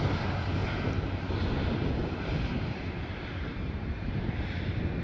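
Alenia C-27J Spartan's two Rolls-Royce AE 2100 turboprop engines and propellers climbing out just after take-off, gear still down. It is a steady, heavy rumble that holds level throughout.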